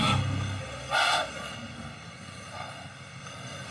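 A man's breathing: two short gasps about a second apart, from a boxer knocked down on the canvas and catching his breath.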